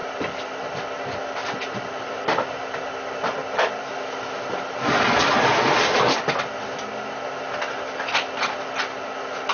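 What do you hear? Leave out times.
A steady low electrical hum runs under scattered sharp knocks and clicks.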